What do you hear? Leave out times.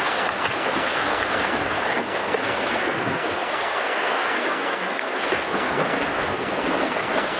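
Steady rushing of a shallow river rapid around an inflatable boat, with scattered low bumps underneath.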